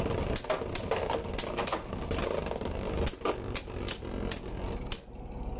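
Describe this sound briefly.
Two Beyblade Burst spinning tops, one of them 3D-printed, whirring as they spin in a clear plastic stadium.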